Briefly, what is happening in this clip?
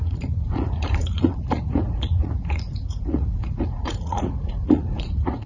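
A person biting and chewing pieces of chalk close to the microphone: irregular dry crunches and crackles, with a few louder, sharper bites standing out.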